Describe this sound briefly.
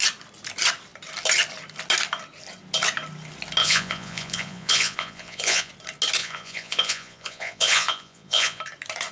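A few scattered clicks.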